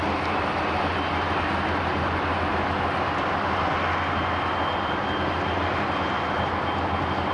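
Steady rumble and wind rush of travel at speed, heard through the open window of a moving car.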